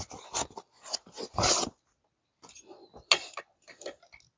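Handling noises from fitting the folding e-bike's handlebars: a quick run of small clicks and knocks, a short scrape a little under two seconds in, then a few scattered clicks.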